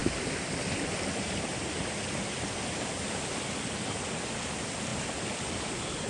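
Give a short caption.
Mountain stream running over rocks: a steady rush of water.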